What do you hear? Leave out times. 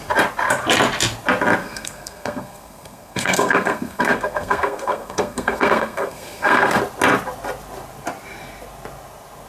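K'nex plastic rods and connectors clicking together and knocking on a wooden tabletop. A few separate clicks come first.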